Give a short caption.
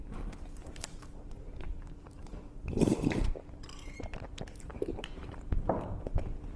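Close-miked eating: soft bites and chewing of cream-filled sponge roll cake, with many wet mouth clicks and smacks.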